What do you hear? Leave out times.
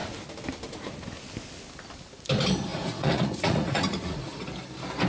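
A metal muffin pan being set onto an oven's wire rack and slid in: a few faint knocks.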